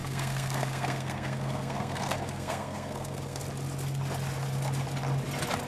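Widontec MC3 self-propelled trike vacuum cleaner running with a steady engine hum, while scattered litter cracks and clatters irregularly as it is sucked up through the intake hose.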